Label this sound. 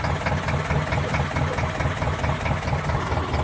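boat engine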